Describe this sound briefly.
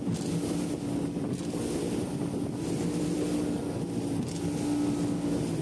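Yamaha two-stroke outboard motor running steadily at cruising speed as the boat moves across choppy water. Wind buffets the microphone now and then.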